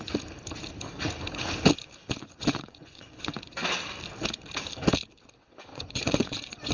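Rolling chair's casters rattling over a concrete floor, with irregular clicks and knocks and a short lull about five and a half seconds in.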